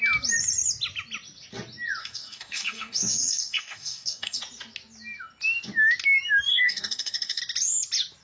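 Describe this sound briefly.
Tledekan pring songbird singing loud phrases of whistled up-and-down notes, sharp chirps and fast rolling trills, with short pauses between phrases.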